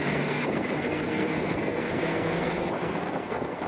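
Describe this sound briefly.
EN57 electric multiple unit pulling away and accelerating.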